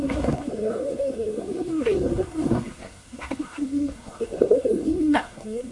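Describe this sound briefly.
Several domestic pigeons cooing, their low wavering coos overlapping one another, with occasional light clicks.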